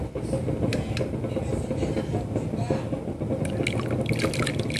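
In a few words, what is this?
dripping liquid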